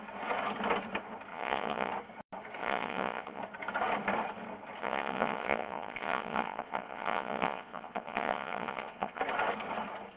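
Sewer inspection camera's push cable being fed quickly into the line, a continuous irregular rattle and clatter of the cable and reel, cutting out briefly twice.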